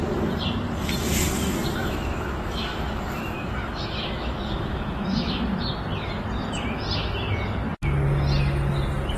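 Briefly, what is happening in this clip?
Outdoor garden ambience: birds chirping in many short notes over a steady low background rumble.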